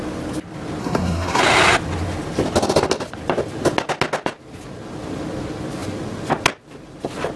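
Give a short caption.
Hand chisel paring sapele: light scraping cuts and small clicks.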